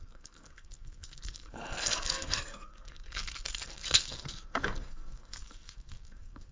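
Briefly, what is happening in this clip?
A hooked largemouth bass splashing at the boat's side and being lifted out by hand: a few short bursts of splashing and handling noise.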